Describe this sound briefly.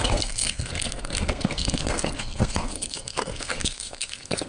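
Hands opening a cardboard box and its paper sleeve.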